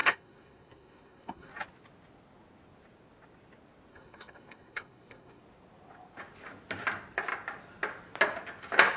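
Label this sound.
metal parts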